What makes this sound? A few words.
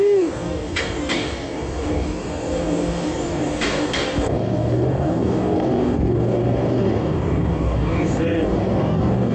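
ambience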